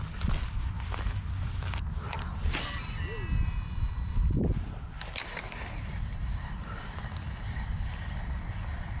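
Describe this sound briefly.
Handling noise from a baitcasting rod, reel and lure as the line is worked by hand.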